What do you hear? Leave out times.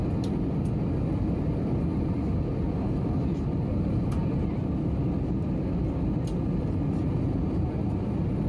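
Steady cabin roar of an Embraer E195 on final approach, heard from inside the cabin over the wing: its GE CF34 turbofan engines and the rushing airflow, a deep, even noise.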